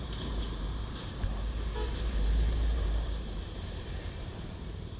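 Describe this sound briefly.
Road traffic passing on a street over a steady low rumble.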